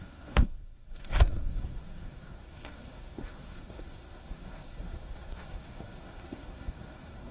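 Footsteps on an asphalt driveway, faint against a steady outdoor background, after two loud knocks close together about half a second in.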